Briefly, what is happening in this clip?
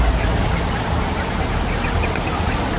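Japanese (Coturnix) quail calling, with a few light clicks and taps.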